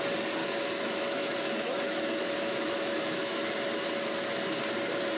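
Steady hiss with a constant hum from a pan of tomato masala cooking on a gas hob, as cauliflower florets are dropped into it by hand.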